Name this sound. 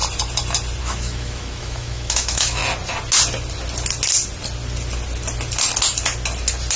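plastic packaging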